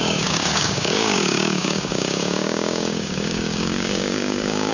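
Dirt bike engines running on a motocross track, the pitch rising and falling as the throttle is worked.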